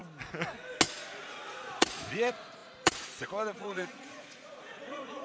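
Three sharp knocks exactly a second apart at a boxing ringside, typical of the timekeeper's ten-second warning that the round is about to end, over voices and commentary.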